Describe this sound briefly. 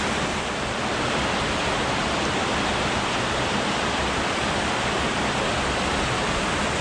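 Small waterfall in a steep mountain stream, water rushing steadily over rocks into a pool.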